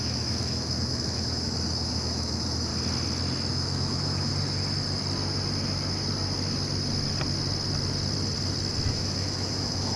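Avid Flyer kit plane's engine running at low power as it taxis at a distance: a steady low hum that swells in the middle. Over it runs a constant high-pitched insect drone, with one sharp click about seven seconds in and a soft thump about eight and a half seconds in.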